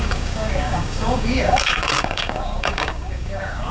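A spent flash bulb ejected from a flash gun: a quick cluster of sharp metallic clicks and clinks about two seconds in, then one more click shortly after.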